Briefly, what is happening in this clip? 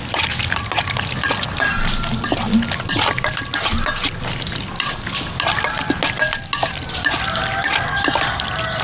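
A metal spoon clinking and scraping against a stainless steel bowl while seasoning raw beef kidney pieces, in many sharp taps.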